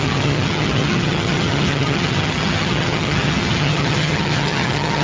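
Steady road-traffic noise, a continuous low rumble with hiss over it.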